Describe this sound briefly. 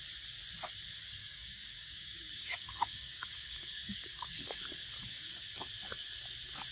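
Steady, high-pitched drone of an insect chorus in the forest.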